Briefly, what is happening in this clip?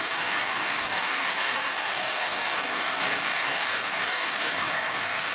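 Band sawmill running, its blade cutting through a hard acacia log with a steady, hissing noise.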